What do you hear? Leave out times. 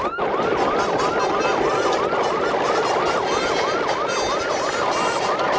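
Siren in a fast yelp.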